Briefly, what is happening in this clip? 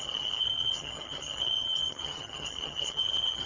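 Crickets chirping in a night chorus.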